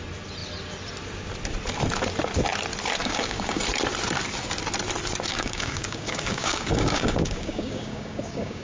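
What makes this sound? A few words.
pigeon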